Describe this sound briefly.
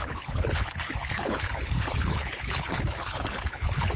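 Children splashing as they run into shallow water.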